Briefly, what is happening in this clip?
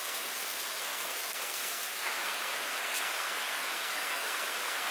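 Steady hiss of rain falling, with a few sharp single pops from the burning wood campfire.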